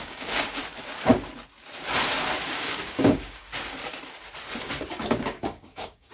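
Clear plastic bag crinkling and rustling as it is pulled off a boxed bicycle front rack, then cardboard packing rustling as it is taken off the metal rack, with a few sharp knocks along the way.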